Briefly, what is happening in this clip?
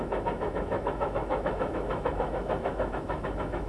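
A continuous engine-like mechanical running sound with a fast, fine pulse, slowly getting quieter.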